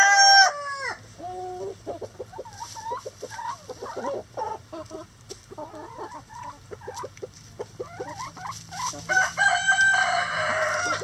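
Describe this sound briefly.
Backyard chickens clucking and scratching.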